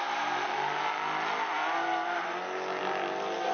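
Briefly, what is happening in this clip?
Several drift cars sliding at full throttle, engines revving up and down with tyres squealing through long slides; among them is the supercharged V8 of a Ford Mustang GT with a Borla exhaust.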